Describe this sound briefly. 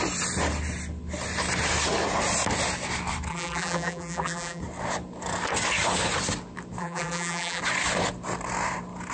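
A hardcover book being handled and leafed through: paper pages rustling and scraping as they turn.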